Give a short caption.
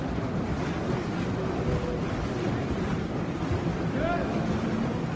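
Steady wash of splashing water from swimmers racing butterfly, with a background of voices.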